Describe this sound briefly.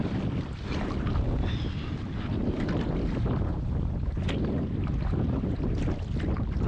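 Wind buffeting the microphone in gusts, over choppy water slapping around a plastic sit-on-top kayak.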